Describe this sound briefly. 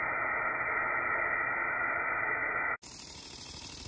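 Stuart 10V model steam engine running on its supply hose, with a steady loud hiss of the supply escaping as it turns over poorly.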